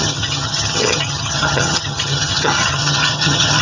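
Hot ghee sizzling in an aluminium pot as a wooden spatula stirs through it, with a light knock about two-thirds of the way through.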